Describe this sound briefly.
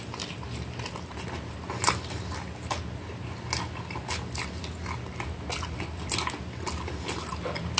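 Close-up chewing and biting of a homemade hot dog topped with crunchy potato sticks: irregular crisp crunches and mouth clicks, over a low steady hum.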